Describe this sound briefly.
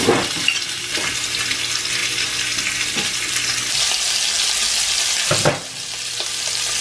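Slices of pork belly sizzling and spitting in a hot frying pan, broken by a few sharp knocks.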